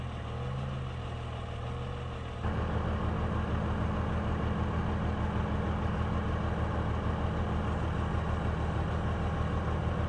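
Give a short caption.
Diesel engines of tracked M113-type armored vehicles running at a steady low speed.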